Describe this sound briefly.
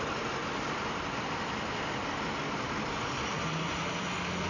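Fire engine's diesel engine running as the pumper manoeuvres to back in, over steady city traffic noise.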